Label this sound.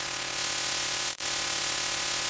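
recording hiss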